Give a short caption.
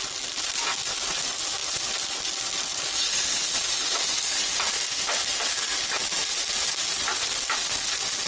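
Oil sizzling around flattened boiled taro (arbi) pieces shallow-frying on a nonstick skillet, with scattered small pops.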